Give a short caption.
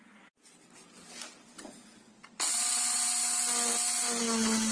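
A small hand-held electric driver, used as a string winder, turns a guitar tuning post to wind on a new string.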